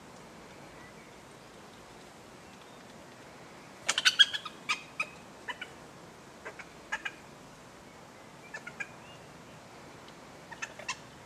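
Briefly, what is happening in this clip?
European badger cubs chittering.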